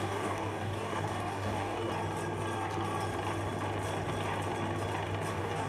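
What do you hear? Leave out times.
Electric meat grinder running steadily: a constant motor hum with mechanical noise over it.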